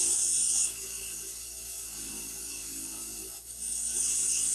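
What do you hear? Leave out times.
Wire wheel spinning.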